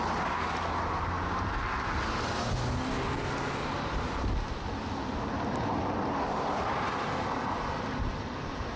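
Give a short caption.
Three cars passing close by on the highway, one after another.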